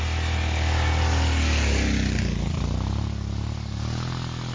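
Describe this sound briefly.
Kawasaki Brute Force 750 ATV's V-twin engine running under load while plowing snow.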